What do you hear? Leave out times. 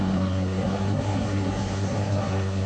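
Komatsu PC200 excavator's diesel engine running with a steady low drone, easing off and building back up a couple of times as it works.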